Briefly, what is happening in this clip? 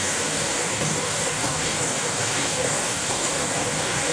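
Wheat flour roller mill running: a loud, steady mechanical noise with a constant drone, as grain feeds between the rolls and ground stock pours down the chute.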